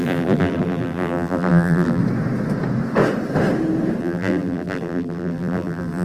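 New York Subway train pulling out of a station, heard from the front of the train: a steady rumble of wheels and running gear with scattered sharp clacks on the track, the loudest about three seconds in.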